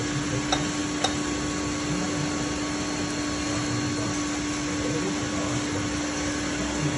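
Steady machinery hum and hiss of shop background noise, with a couple of faint clicks about a second in.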